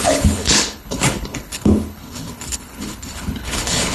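Cardboard box being opened by hand: a few sharp cardboard knocks and scrapes in the first two seconds as the flaps are pulled back, then softer rustling of paper and packing near the end.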